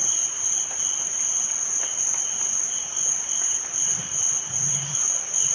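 Steady, high-pitched insect trill, a continuous chorus that pulses slightly without a break.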